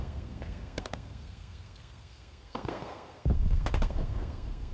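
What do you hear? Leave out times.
Rain ambience that fades in and slowly swells.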